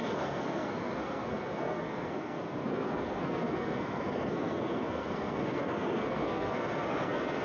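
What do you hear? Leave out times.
Steady rush of wind noise on the microphone of a moving bicycle, with dull street traffic underneath.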